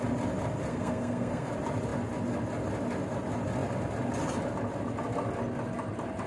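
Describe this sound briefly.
Non-woven fabric roll cutting machine running: electric motors turning the fabric roll and driving the cutting blade, a loud steady machine hum.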